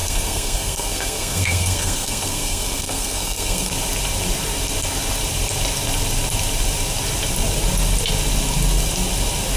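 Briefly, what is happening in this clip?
Breadcrumb-coated potato balls deep-frying in oil on a low flame: a faint, steady sizzle with scattered small crackles.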